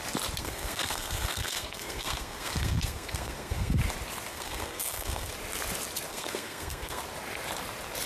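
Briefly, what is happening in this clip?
Footsteps crunching through dry leaf litter, twigs and grass on a forest floor.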